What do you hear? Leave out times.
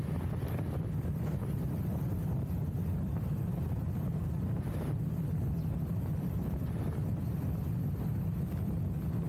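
Steady wind buffeting the microphone of a moving motorcycle, a low, even roar with road and vehicle noise underneath and a few faint knocks.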